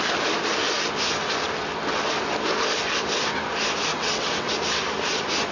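Paper towel rubbed and twisted around inside the freshly honed cylinder bore of a Briggs & Stratton 5S engine block, a continuous scrubbing rustle of many quick strokes, wiping out the honing oil.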